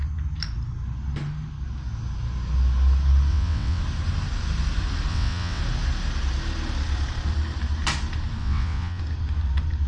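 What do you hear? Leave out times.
A motor vehicle passing by.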